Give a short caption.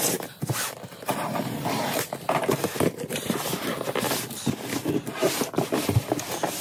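Cardboard shipping box being opened by hand: scraping and rustling of the box and its packing tape, with irregular clicks and taps as it is turned on the bench and its flaps are pulled open.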